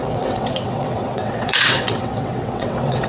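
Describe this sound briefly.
Hands squeezing and kneading soaked tamarind pulp in its soaking water in a bowl, making wet squelches and drips.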